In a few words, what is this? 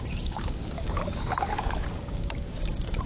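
paddle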